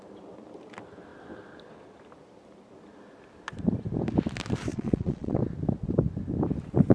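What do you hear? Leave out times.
Two heavy blasts of gunfire or explosion.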